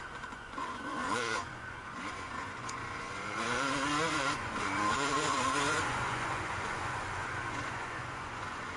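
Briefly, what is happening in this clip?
Two-stroke Suzuki RM250 motocross bike ridden hard, its engine revving up and easing off again and again as it accelerates through the gears.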